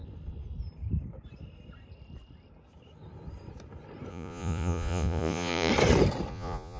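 Traxxas Sledge brushless electric RC monster truck running across a muddy field some way off: a faint motor whine and tyre noise that swells to its loudest about five to six seconds in, then fades.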